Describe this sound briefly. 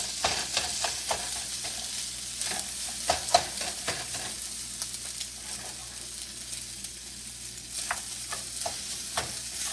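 Fried rice with egg sizzling faintly and steadily in a nonstick frying pan, with irregular knocks and scrapes of a utensil stirring the rice against the pan.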